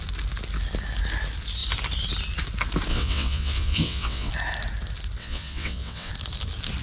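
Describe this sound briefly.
Freshly lit campfire of birch bark and dry twigs crackling as it catches.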